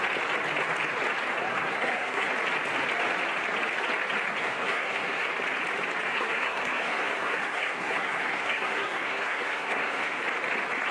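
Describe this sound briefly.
Concert-hall audience applauding, breaking out at once at full strength and holding steady throughout.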